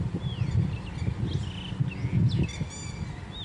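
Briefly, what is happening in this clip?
Scattered short bird chirps and calls over a low rumble.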